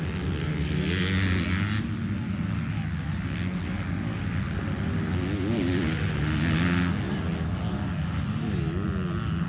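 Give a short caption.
MX2-class motocross bikes racing on a dirt track, their engines revving up and falling back again and again as the riders throttle through the course.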